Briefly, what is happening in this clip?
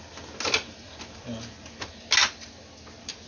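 Irregular plastic clicks and knocks from the casing of an Epson L1300 printer being taken apart by hand, with a few louder knocks spread through.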